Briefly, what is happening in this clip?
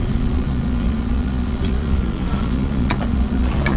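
Steady hum of workshop machinery at a hydraulic press, with scattered metallic clinks and knocks as steel spindle blanks are handled and laid in the press.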